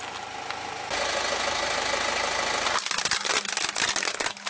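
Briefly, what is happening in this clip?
Car tyre rolling over and crushing plastic toys and water-bead-filled plastic bottles: sharp cracking and crunching of plastic over the car's engine running. The sound comes in several short clips, each cutting off abruptly.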